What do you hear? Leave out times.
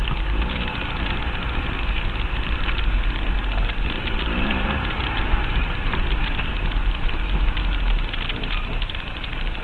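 Enduro dirt bike engine running faintly and steadily.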